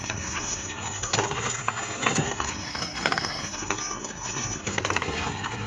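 Irregular knocks and rattles of live fish and a woven bamboo fish trap in a wooden boat's hull, over water and wind noise. A thin high whistling tone rises at the start, holds and wavers, and stops about three-quarters of the way through.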